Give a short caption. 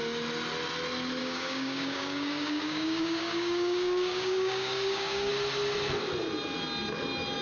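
Turbocharged VR engine of a Mk2 VW Golf making two full-throttle pulls on a chassis dyno at about 1 bar of boost, its pitch climbing steadily through the revs each time.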